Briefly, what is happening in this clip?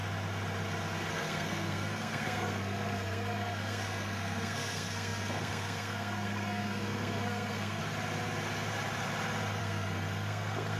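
A Caterpillar 345B long-reach excavator's diesel engine running steadily while it digs gravel, with higher whining tones that come and go as the boom and bucket move.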